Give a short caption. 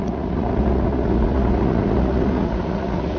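Steady low rumble of an Atlas V rocket's RD-180 first-stage engine during ascent, just under half a minute after liftoff.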